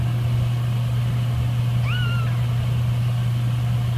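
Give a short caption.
Young kittens mewing in three short, high calls.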